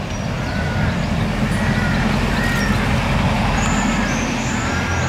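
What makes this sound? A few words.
vehicle engine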